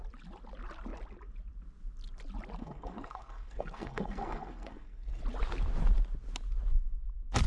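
Kayak paddle strokes splashing and knocking in marsh water, then one loud shotgun shot near the end with a long trailing echo.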